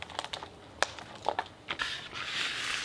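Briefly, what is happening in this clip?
Crackling and crinkling of adhesive vinyl being peeled off its backing by hand while weeding a cut sticker: many small sharp crackles.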